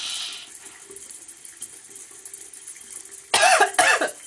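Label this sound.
cough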